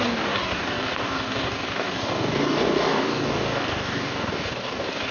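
A vehicle's engine running steadily while travelling on the road. A second, deeper drone swells about two seconds in and fades out about two seconds later.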